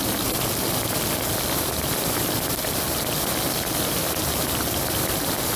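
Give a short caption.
Potato smileys deep-frying in hot oil in a pan: a dense, steady sizzle that starts suddenly as they go into the oil.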